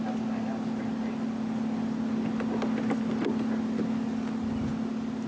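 Steady hum in the car's cabin, with a few light clicks and one sharp tap about three seconds in as a hand handles the textured plastic door trim and pull handle.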